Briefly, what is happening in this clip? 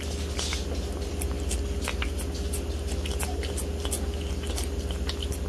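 Ragdoll cat licking a lickable Churu treat from a squeeze tube: a run of faint, irregular wet licking clicks over a low steady hum.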